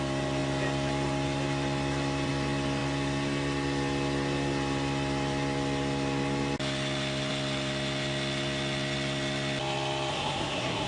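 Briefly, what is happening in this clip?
Small four-stroke petrol engine of a power sprayer running steadily at constant speed, driving the sprayer's piston pump.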